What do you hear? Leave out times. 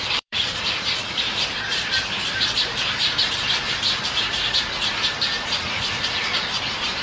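A dense, steady chorus of many birds calling at once.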